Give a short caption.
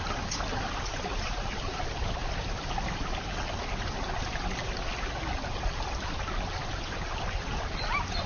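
Steady running-water noise, like a trickling stream.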